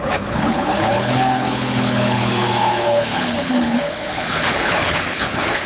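A vehicle engine running with a steady note over a broad hiss, its pitch dropping away about four seconds in; a sharp knock comes just before five seconds.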